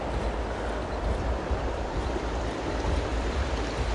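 Steady rushing of a waterfall and stream swollen with snowmelt, with a deep rumble underneath.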